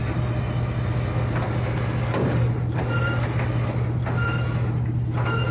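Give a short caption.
A steady low mechanical hum.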